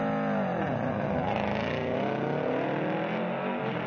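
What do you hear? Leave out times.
Rally car engines revving hard and passing by on a tarmac stage, the pitch climbing and dropping through gear changes and sweeping as cars go past. The sound changes abruptly several times between passes.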